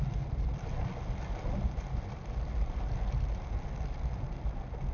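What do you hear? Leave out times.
Swift Dzire driving on a rain-soaked road, heard from inside the cabin: a steady low rumble of engine and tyres, with a fainter hiss of rain and road spray over it.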